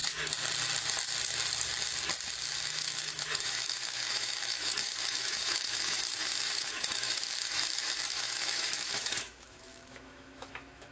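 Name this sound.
welder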